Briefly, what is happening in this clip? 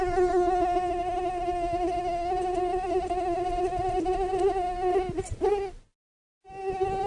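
Mosquito in flight: a steady high-pitched whine from its wingbeats, wavering slightly in pitch and loudness.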